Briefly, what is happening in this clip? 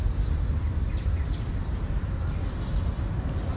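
Steady low rumble of background noise.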